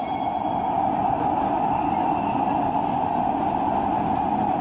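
Steady rushing running noise heard inside a moving Warsaw Metro carriage: the train's wheels on the rails and its traction equipment. A high whine made of several tones fades out about a second in.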